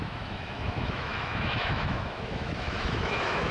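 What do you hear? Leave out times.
Bombardier CRJ-900 regional jet on landing approach passing low overhead, its two rear-mounted General Electric CF34 turbofans whining and rumbling.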